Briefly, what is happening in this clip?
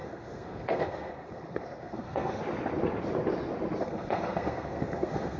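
Distant fireworks going off.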